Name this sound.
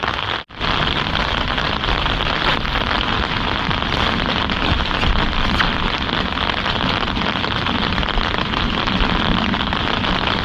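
rain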